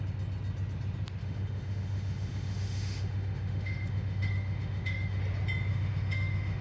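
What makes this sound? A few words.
train horn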